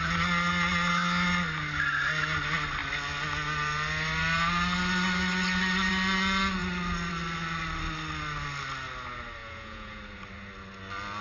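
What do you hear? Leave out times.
Onboard racing kart engine running hard, its revs climbing on the straights and dropping for the corners several times over.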